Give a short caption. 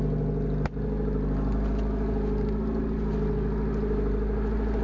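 UAZ-469 off-road vehicle's engine running steadily under load as it crawls along a rough track, its note shifting as the throttle changes.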